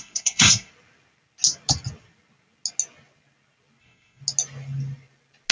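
Scattered clicks of a computer mouse and keyboard, about ten in all, coming at irregular intervals with some in quick pairs.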